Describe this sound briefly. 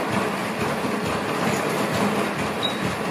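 ANYmal B quadruped robot stepping in place: a steady mechanical whir from its joint actuators under a continuous rapid clatter of footsteps and joint clicks.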